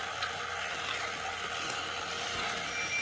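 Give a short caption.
Battery-powered toy train running along plastic track: a steady motor whir with scattered clicks.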